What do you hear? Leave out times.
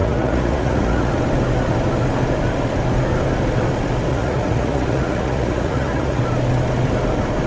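Steady low hum of an idling vehicle engine, with faint scattered calls from a flock of snow geese in flight over it.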